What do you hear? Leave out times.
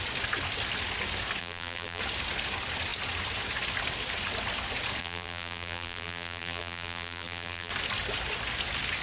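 Small waterfall pouring down a rock face and splashing into a shallow pool, a steady, even hiss of falling and splashing water.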